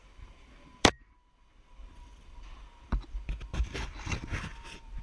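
Handling noise on an action camera: a single sharp click a little over half a second in, then from about halfway a run of knocks and rubbing as a hand moves over and in front of the camera.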